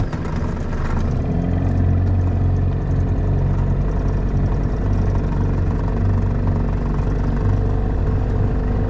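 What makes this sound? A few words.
outboard motor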